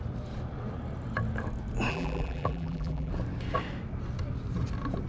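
A few light knocks and brief rustles of hands handling gear close to the microphone, over a steady low rumble.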